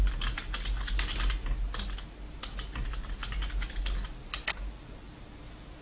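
Computer keyboard typing: a quick, uneven run of keystrokes lasting about five seconds, ending with a louder pair of strokes near the end.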